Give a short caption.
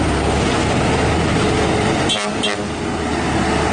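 Heavy diesel dump trucks driving past on a dirt haul road.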